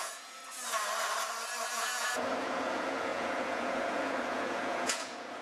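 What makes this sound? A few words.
die grinder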